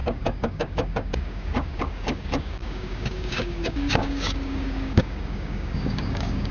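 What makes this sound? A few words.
tapping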